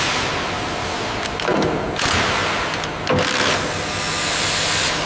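Assembly-line noise: a steady hiss with three sharp knocks, about one and a half, two and three seconds in, the middle one the loudest.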